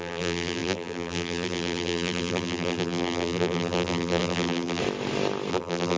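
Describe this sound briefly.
Douglas C-47 Dakota's twin radial piston engines running on the ground, propellers turning, a dense low rumbling drone.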